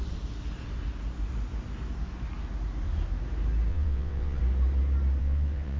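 Low, steady rumble of a motor vehicle's engine, growing louder about two and a half seconds in.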